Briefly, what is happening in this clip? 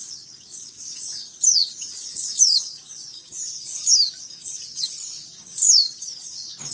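A flock of white-eyes (pleci) chirping together: a dense, continuous chatter of high, quick down-slurred notes.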